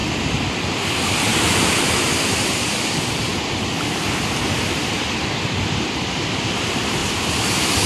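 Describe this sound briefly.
Sea surf breaking on a rocky beach: a steady wash of waves that swells louder a few times as bigger waves break.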